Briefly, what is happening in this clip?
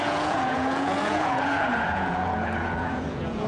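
Drift car engine revving up and down over and over through a drift run, with tyres skidding.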